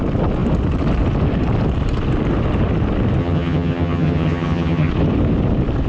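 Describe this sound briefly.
Wind buffeting the microphone over a steady rumble of mountain-bike tyres rolling on a gravel road.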